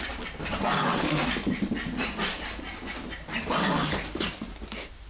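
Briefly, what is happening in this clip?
A dog panting close to the microphone in short noisy bursts.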